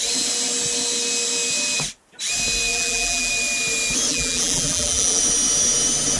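Compact cordless drill drilling into a 1/8-inch aluminum dashboard panel. It runs in three goes: a brief one, one of about two seconds, then a longer run whose pitch dips and rises again about four and a half seconds in.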